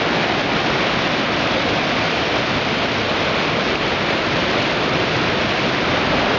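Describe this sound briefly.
Kizilkobinka mountain stream rushing over rocks and small cascades: a steady, even rush of water.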